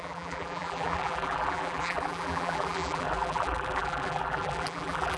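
A person sliding down a painted slide: a steady rushing scrape of clothing on the slide's surface, with a low rumble, growing louder over the first few seconds.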